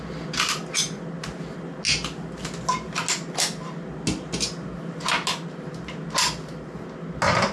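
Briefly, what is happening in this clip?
Irregular clicks and clacks of camera gear being handled, as a camera is clipped on and off YC Onion Q1 quick-release mounts.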